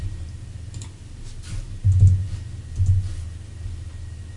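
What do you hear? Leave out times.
A few faint, scattered clicks of computer keys being pressed while code is edited, with a couple of soft low thuds between them.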